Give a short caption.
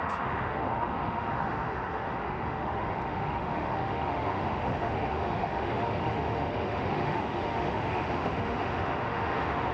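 CR400AF-A Fuxing Hao high-speed electric multiple unit running past at low speed as it pulls into a station: a steady rumble of wheels and running gear with faint steady tones above it.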